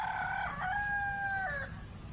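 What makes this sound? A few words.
rooster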